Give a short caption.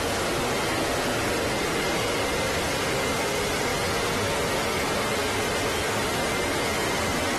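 Emergency alert alarm audio pushed into very loud, harsh static-like noise, with faint steady alarm tones buried under it and no break.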